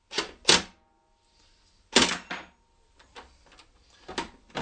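Cordless DeWalt impact driver fired in about eight short trigger pulses, mostly in pairs, easing off the last bolt that holds the lawnmower engine to its deck.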